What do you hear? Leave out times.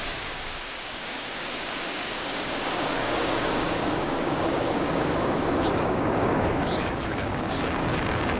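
Falcon 9 rocket's nine Merlin 1D engines at liftoff.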